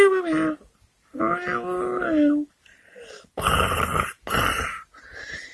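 A person's voice making animal noises for a toy kitten: two drawn-out pitched calls, the second held level and then dropping, followed by two short rasping, breathy sounds.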